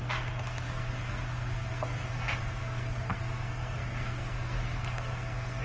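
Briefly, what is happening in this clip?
Computer mouse clicking now and then, a handful of short sharp clicks spaced irregularly, over a steady low hum.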